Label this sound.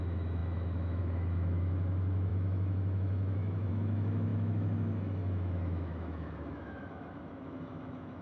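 diesel locomotive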